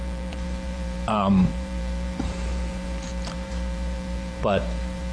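Steady electrical mains hum, a low continuous buzz, with a brief spoken 'um' about one and a half seconds in and 'but' near the end.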